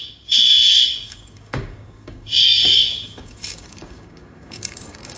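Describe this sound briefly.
Fire alarm horns sounding in the temporal-3 evacuation pattern.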